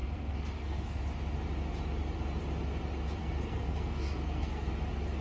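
Semi-truck diesel engine idling steadily, heard from inside the cab, as the air system builds pressure after the faulty air pressure sensor was replaced.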